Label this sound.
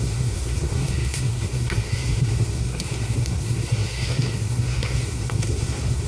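fire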